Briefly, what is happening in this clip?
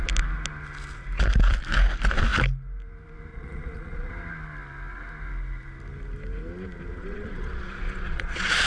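Snowmobile engine running, its pitch rising and falling as the throttle works, while the sled ploughs through deep powder. Loud bursts of snow spray and wind hit the microphone.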